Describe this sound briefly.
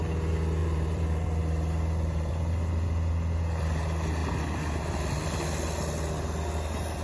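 Caterpillar 289C compact track loader's diesel engine running steadily as the machine drives and turns on its rubber tracks, with a steady whine over the engine hum.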